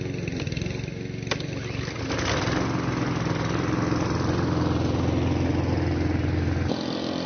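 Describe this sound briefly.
Walk-behind petrol lawn mower engines running steadily while mowing grass.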